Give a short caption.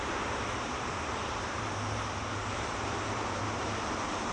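Steady distant road traffic noise.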